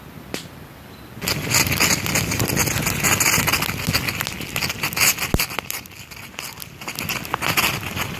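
Aluminium foil crinkling and tearing as it is handled and opened, starting about one and a half seconds in, with a run of sharp crackles and one loud click about five and a half seconds in.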